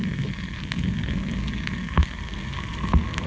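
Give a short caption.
Underwater sound picked up by a camera held below the surface while snorkeling: a steady muffled rumble of moving water, with scattered sharp clicks and pops.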